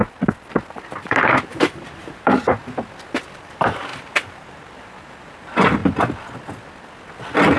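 Metal stool parts handled on a wooden workbench: a string of sharp knocks and clicks as the threaded spindle and its base plate are moved and set down, then two short scrapes in the second half.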